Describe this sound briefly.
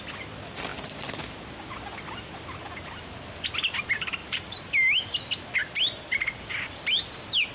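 Bulbuls calling: a caged bird and a wild one at the cage trading quick, excited chirps.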